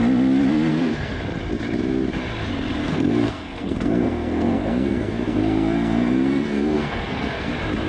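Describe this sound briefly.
Off-road dirt bike engine heard from the rider's helmet, revving up and down over and over as the throttle is opened and closed, with occasional knocks.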